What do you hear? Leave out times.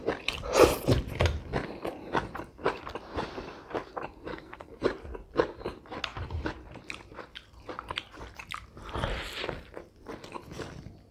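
Close-miked eating sounds: crunching and chewing of raw salad greens and vegetable strips.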